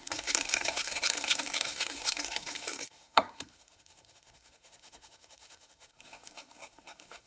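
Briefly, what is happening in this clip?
A fine-mesh sieve of flour is tapped lightly and rapidly over a stainless steel bowl.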